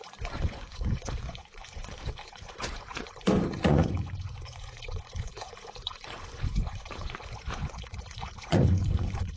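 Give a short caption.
Spring water trickling and pouring from a fountain pipe while plastic water bottles are filled, with a few knocks as the bottles are handled.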